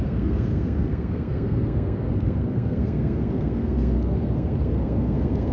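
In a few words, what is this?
background noise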